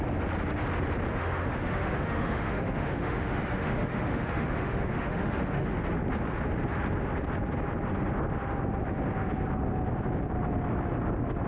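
Heavy wind buffeting on the microphone of a moving motorcycle, a loud steady rush with engine and road noise underneath. A faint tone slowly drops in pitch in the second half.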